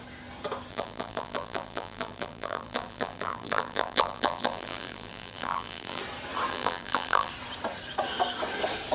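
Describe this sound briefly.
A hen clucking in runs of short, quickly repeated calls, with her chicks cheeping.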